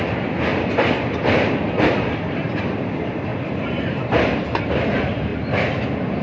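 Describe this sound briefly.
Train crossing a steel truss bridge, heard from aboard: a steady running noise with sharp, unevenly spaced wheel clacks over the rail joints.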